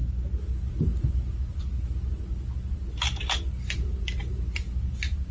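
Ink bottle set down on the desk with a couple of soft knocks, then a run of about eight small, sharp clicks a third to half a second apart as the fountain pen's acrylic barrel is twisted back onto its section.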